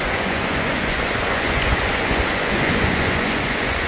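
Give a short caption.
Heavy rain pouring down in a steady rush.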